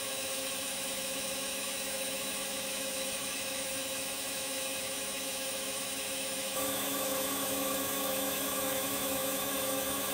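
Friction stir welding machine running: a steady machine whine with several held tones over a hiss, getting a little louder about six and a half seconds in.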